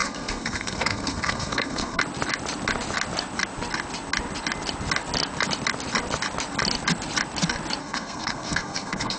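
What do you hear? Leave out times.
Antique Willcox & Gibbs sewing machine running and stitching fabric.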